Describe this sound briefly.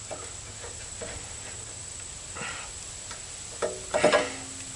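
Wrench working a hydraulic hose fitting on a backhoe boom: scattered metallic clicks and knocks of steel on steel, some with a short ring.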